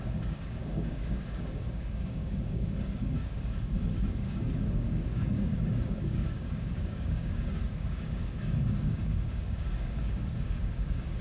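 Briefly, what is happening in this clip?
Steady rain on a tin roof over a low rumble.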